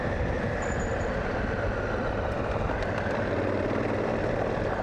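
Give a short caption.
Honda Africa Twin CRF1000's parallel-twin engine running under way off-road, its note rising and falling with the throttle, heard from a camera mounted on the bike.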